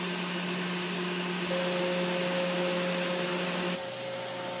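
Milling motor (spindle) of a 3018 Pro Max desktop CNC spinning freely with no load at about 10,700 rpm: a steady hum with a hiss. About four seconds in the sound changes and turns slightly quieter as the spindle turns a 30-degree V-bit cutting into beech wood.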